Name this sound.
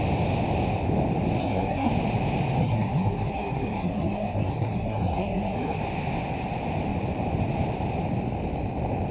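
wind noise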